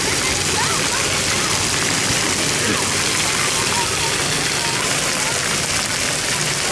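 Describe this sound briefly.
Splash pad water jets spraying and splattering onto the wet deck, a steady hiss of falling water, with children's voices faintly over it.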